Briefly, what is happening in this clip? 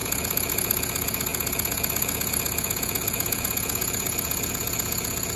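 Accucraft Ruby G scale live steam locomotive running on compressed air with its wheels spinning free.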